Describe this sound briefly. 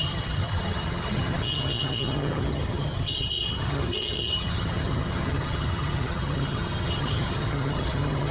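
Steady road-traffic rumble of engines.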